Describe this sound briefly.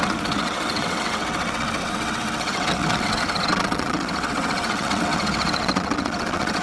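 Ryobi cordless drill running steadily under load, boring a large hole through a wooden floor joist.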